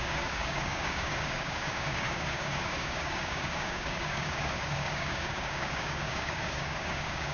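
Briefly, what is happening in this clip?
Steady rain falling, an even unbroken hiss, over a low steady rumble underneath.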